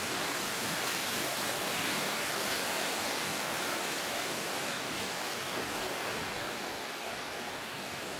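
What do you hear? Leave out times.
Sea surf washing onto a sandy beach.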